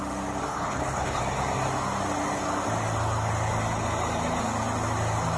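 Bench disc sander running with an epoxy resin block held against its spinning abrasive disc: a steady grinding noise of resin being sanded.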